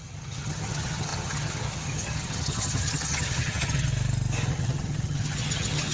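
Motorcycle engine running close by on a wet street, growing louder to a peak a little past the middle, over a steady outdoor hiss.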